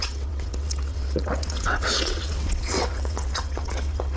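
Close-up chewing and biting of spicy braised beef honeycomb tripe: scattered wet, smacking clicks, with a brief noisier squelch about two seconds in, over a steady low hum.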